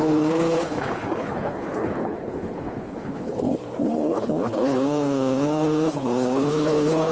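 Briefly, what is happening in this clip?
Motocross bike engine ridden hard on a dirt track, its note climbing and dropping over and over as the throttle opens and closes and the gears change, with wind rushing over the helmet camera.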